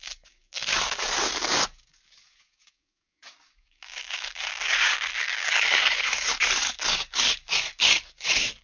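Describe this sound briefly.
Velcro hook-and-loop strips and round patches being peeled apart in four separate rips.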